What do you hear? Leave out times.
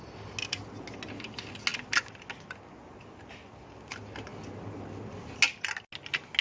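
Light metallic clicks and taps of small engine fittings being handled and threaded in by hand, over a low steady hum.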